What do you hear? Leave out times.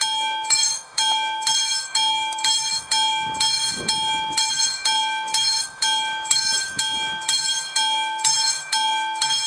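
AŽD 71 level-crossing warning signal's classic electric bell ringing in a steady rhythm, warning of an approaching train.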